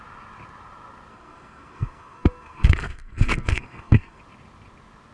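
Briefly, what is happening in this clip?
Muffled sound through a waterproof camera housing: a faint steady hum.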